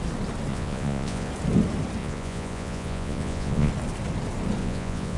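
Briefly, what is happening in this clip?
Steady city rain falling.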